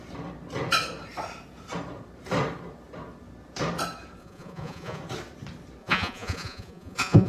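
Dishes and utensils being handled in a kitchen: separate clinks and knocks about every second, each with a short ring, one duller and lower knock near the end.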